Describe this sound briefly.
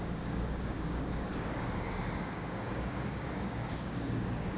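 Busy city-street traffic: a semi-trailer truck hauling a shipping container drives past and away while cars go by, a steady low engine drone under the road noise.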